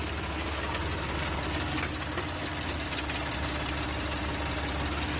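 Tractor diesel engine idling steadily, heard from inside the cab.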